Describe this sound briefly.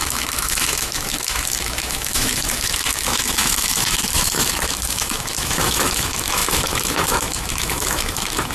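Clear plastic bag full of jigsaw puzzle pieces crinkling as it is handled in a cardboard puzzle box.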